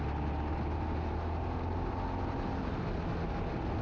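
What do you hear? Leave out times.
Car engine running under way, with road noise; the engine note rises and falls with the throttle and gear changes.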